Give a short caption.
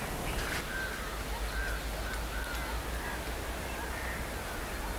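Crows cawing now and then over a low steady rumble.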